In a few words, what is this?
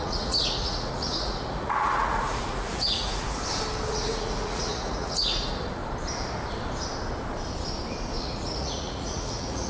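bird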